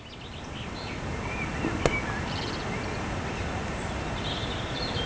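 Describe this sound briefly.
Riverside ambience.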